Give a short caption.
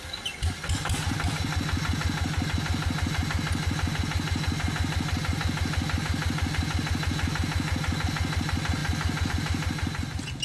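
Single-cylinder diesel engines of hand tractors being hand-cranked and firing up, one after another.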